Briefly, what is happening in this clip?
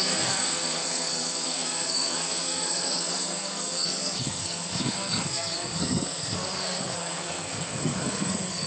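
Quadcopter's four brushless motors and propellers buzzing with a high whine as it hovers and manoeuvres low, the pitch rising and falling as the motor speeds change.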